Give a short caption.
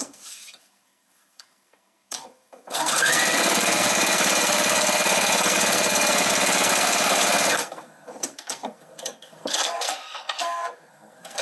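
Husqvarna Viking sewing machine stitching in short runs.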